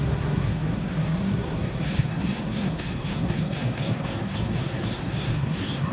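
Electric rotary mink skin trimmer running steadily with a low hum. From about one and a half seconds in it scrapes along the pelt in quick strokes, a hissing scrape about three times a second.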